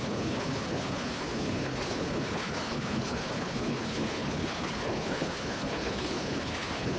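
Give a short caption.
Freight train's boxcars rolling past close by: a loud, steady rumble and clatter of steel wheels on the rails.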